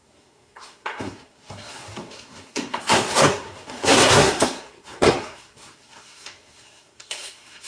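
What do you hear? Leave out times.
Kitchen handling noises as marinated meat is threaded onto bamboo skewers over a bowl.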